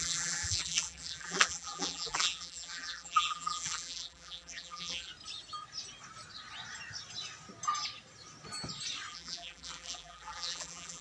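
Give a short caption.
Small birds chirping and twittering, faint, with a few light taps or clicks scattered through.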